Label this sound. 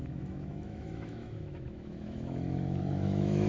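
motor vehicle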